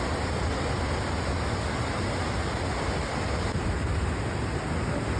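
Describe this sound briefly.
River water pouring over a stepped weir: a steady, even rush of falling water.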